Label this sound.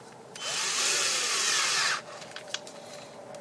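cordless drill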